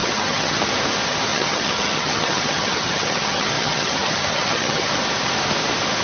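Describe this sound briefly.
Waterfall tumbling down a tiered rock face: a steady, full rush of falling and splashing water.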